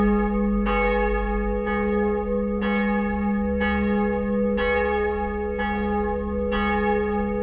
hupperdange, church, bells
A second recording of the church bells. This time the full set calling for mass.
Hupperdange, Kirche, Glocken
Eine zweite Aufnahme der Kirchenglocken. Dieses Mal alle Glocken, die zur Messe rufen.
Hupperdange, église, cloches
Un deuxième enregistrement des cloches de l’église. Cette fois le carillon complet qui invite pour la messe
Project - Klangraum Our - topographic field recordings, sound objects and social ambiences